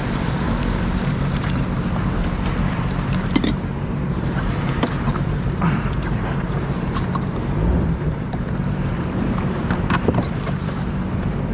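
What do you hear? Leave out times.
Jet ski engine running steadily under way, a constant hum under a wash of wind on the microphone.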